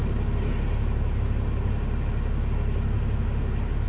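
Steady low rumble of a Peterbilt semi truck's diesel engine idling, heard from inside the cab.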